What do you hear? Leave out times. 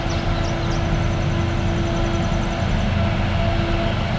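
Caterpillar 573C feller buncher running, its engine and hydraulics giving a steady hum with a held whine as it drives and swings its felling head.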